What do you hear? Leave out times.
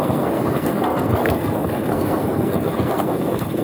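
Wind rushing over the microphone of a chest-mounted action camera, mixed with mountain-bike tyres rolling over a dirt trail at speed, a steady noise throughout.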